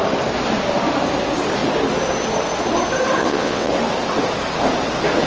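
Ambience of a busy underground pedestrian passage: a steady, echoing rumble with indistinct voices of passers-by.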